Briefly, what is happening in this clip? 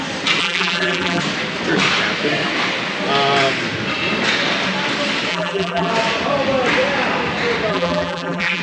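The sound of a youth ice hockey game in a rink: many indistinct voices of players and spectators talking and calling out at once. Sharp clacks of sticks and puck come through at irregular moments.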